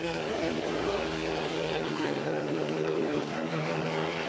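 Speedway motorcycles' 500cc single-cylinder engines running hard as four bikes race around the track: a steady buzzing engine drone whose pitch shifts slightly as the riders go through the bends.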